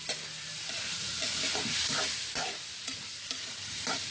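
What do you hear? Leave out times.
Cubes of pork fat sizzling in a metal wok as their fat renders out.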